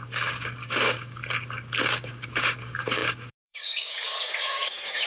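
Rhythmic crunching, about two crunches a second, with a low hum under it. It stops abruptly about three seconds in, and after a brief gap birds start chirping and twittering, growing louder toward the end.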